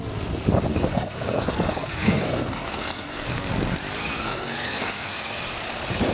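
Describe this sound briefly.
Electric motor and gears of a Tamiya Blazing Star RC car on a TA-01 chassis, heard from a camera riding on the car. A whine rises and falls in pitch as the car speeds up and slows. Under it is a steady hiss of tyres on rough asphalt.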